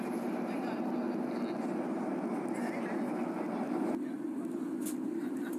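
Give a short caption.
Steady in-flight cabin noise of a Ryanair Boeing 737-800 jet airliner: a constant drone of engines and airflow.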